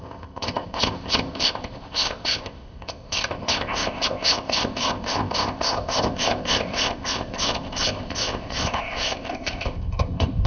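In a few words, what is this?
ratchet wrench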